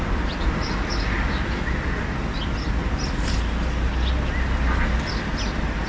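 Small birds chirping faintly and on and off, short high chirps several times a second at times, over a low steady rumble.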